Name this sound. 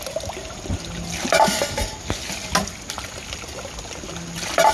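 bamboo water seesaw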